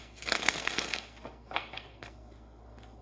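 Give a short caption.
A deck of tarot cards being shuffled by hand: light card clicks and taps throughout.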